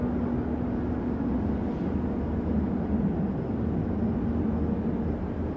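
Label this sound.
engine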